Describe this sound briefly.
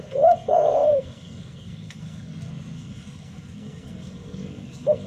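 Spotted dove (tekukur) cooing.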